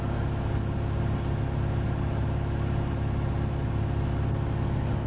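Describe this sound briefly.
Light aircraft's engine and propeller running steadily, heard from inside the cockpit in flight.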